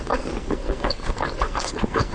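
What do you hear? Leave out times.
Loud, long slurps of sticky sauce-coated instant noodles.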